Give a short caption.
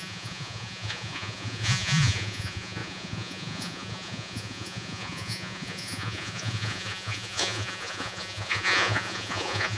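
Curry gravy simmering faintly in a steel kadhai.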